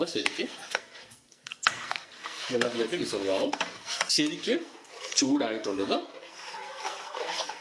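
A spoon stirring a thick homemade fabric starch in an enamel pot, with a few sharp clinks against the pot.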